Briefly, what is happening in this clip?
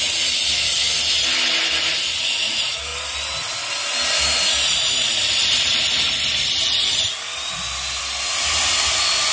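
Handheld angle grinder with a cutting disc running and grinding a wiring groove into brick.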